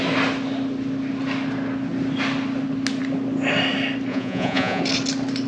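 Hands pressing and bending a whole lingcod on a granite countertop, scattered soft wet handling sounds and a click as the fish, stiff with rigor mortis, is worked straight. A steady low hum runs underneath.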